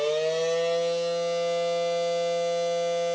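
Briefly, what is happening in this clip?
Federal Signal SD-10 electromechanical siren sounding a wail, the rising and falling attack signal.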